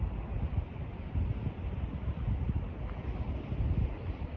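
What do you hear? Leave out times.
Wind buffeting the microphone.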